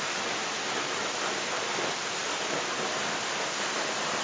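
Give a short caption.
Small waterfall pouring into a rocky pool.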